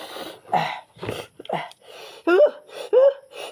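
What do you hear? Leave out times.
A man eating noisily with his hands, gnawing meat off a cooked goat leg: wet chewing and lip-smacking.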